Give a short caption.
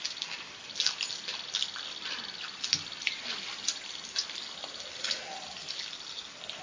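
Close-up eating sounds of people eating rice by hand off banana leaves: scattered lip smacks, chewing and wet mouth clicks, with fingers scraping rice on the leaves. A steady high-pitched whine runs underneath.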